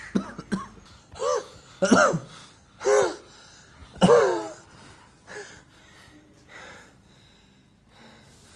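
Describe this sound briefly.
A sick man in a coughing fit.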